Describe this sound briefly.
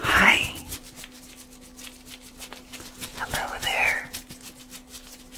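Close, ear-to-ear whispering.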